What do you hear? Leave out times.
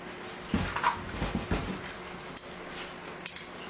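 Knocks, taps and clatter as warm candy is pressed and rolled into a striped log by gloved hands on a stainless steel worktable.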